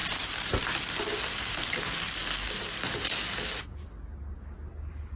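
Food sizzling and crackling as it fries, which cuts off suddenly about four seconds in, leaving a faint low hum with a few soft clicks near the end.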